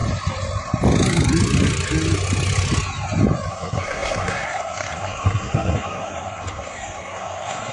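Diesel engines of a JCB backhoe loader and waiting tractors running, heard from a distance as a steady low rumble with a few scattered knocks, while the backhoe digs soil.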